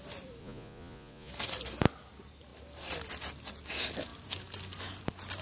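Soft, irregular scuffing and rustling of a dog's paws and muzzle on dry, gravelly soil and grass as it circles a snake, with one sharp click about one and a half seconds in.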